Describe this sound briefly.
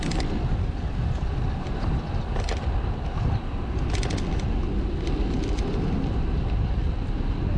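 Wind rumbling on the microphone of a bicycle riding along a park road.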